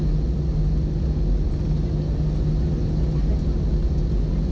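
Cabin noise of an Airbus A321 taxiing: a steady low rumble with a constant engine hum.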